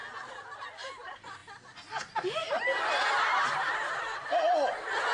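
A group of women laughing and giggling, quieter at first, then swelling into loud laughter about two and a half seconds in.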